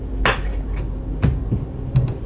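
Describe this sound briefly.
Trading cards being handled and slid into clear plastic penny sleeves: a run of small, irregular clicks and plastic rustles, with a few sharper clicks standing out now and then.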